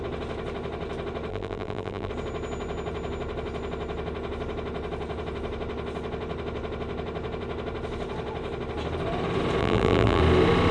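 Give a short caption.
Cummins Westport ISL G natural-gas engine of a 2011 Orion VII (07.501) city bus running steadily.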